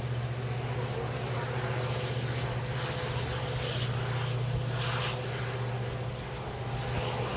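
WDP4 diesel locomotive's EMD two-stroke V16 engine droning steadily under load as the train gathers speed, mixed with the rumble of wheels on rails and rushing wind.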